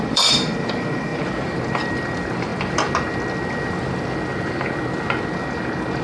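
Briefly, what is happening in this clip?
Pot of bulgur in tomato and mince sauce simmering on a gas burner, a steady bubbling hiss, with scattered sharp clinks of utensils and kitchenware against the pot and stovetop.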